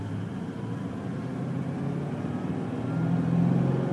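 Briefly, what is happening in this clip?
Car engine and traffic noise heard from inside a car's cabin while it creeps along in traffic.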